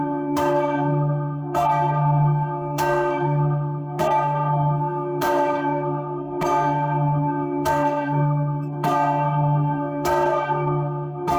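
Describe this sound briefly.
The large church bell "Maria", swung by hand on a rope.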